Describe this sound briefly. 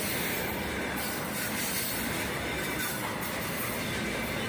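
Loaded freight container wagons rolling past at close range, the steady noise of steel wheels on the rails.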